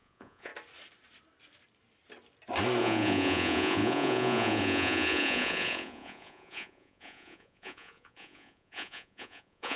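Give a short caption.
A steel hand trowel scraping and tamping gritty expanded-clay concrete mix into a steel block mould, in a long run of short scraping strokes.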